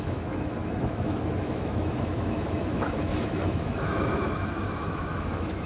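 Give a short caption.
Train rolling slowly, heard from on board: a steady low engine drone, with the wheels clacking over rail joints in short clusters.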